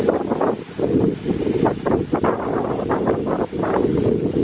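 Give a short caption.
Rushing waterfall, a loud, uneven noise that surges and falls.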